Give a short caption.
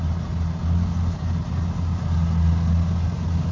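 Kubota DC-70X combine harvester's diesel engine running steadily under load as the machine cuts and threshes rice, a steady low drone.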